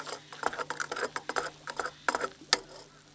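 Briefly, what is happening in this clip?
Hot water is poured from a kettle into a metal camping mug.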